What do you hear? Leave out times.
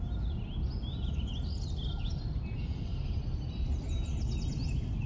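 Birds singing and calling, with repeated rapid trills and chirps, over a steady low rumble of outdoor ambience.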